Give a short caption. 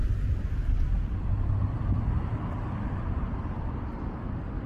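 Urban outdoor ambience.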